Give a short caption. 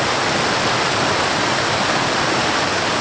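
Flowing forest water rushing steadily: an even, unbroken hiss with no changes over the whole stretch.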